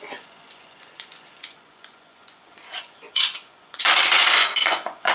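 Metal hand tools clattering and clicking on a steel workbench: a few light clicks, a sharp knock about three seconds in, then a burst of rapid metallic clicks for about a second.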